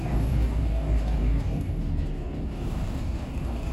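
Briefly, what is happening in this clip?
Scania DSC9 diesel engine of a Scania L94UB city bus running, heard from inside the cabin near the rear.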